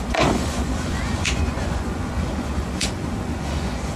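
Pen knocking against a wooden desk while writing: four sharp clicks at uneven gaps, two close together at the start, the second of them the loudest.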